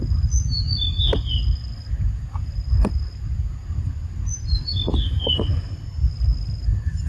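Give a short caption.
A wild bird singing.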